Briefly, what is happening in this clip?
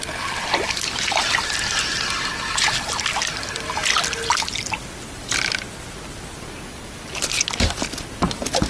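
Water splashing and trickling in irregular bursts.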